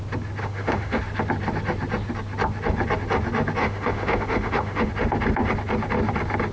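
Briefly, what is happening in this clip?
Wood chisel pushed by hand, paring a notch in a wooden stringer: a steady run of small scraping, crackling cuts as the edge shaves off wood fibres, with a few sharper clicks among them.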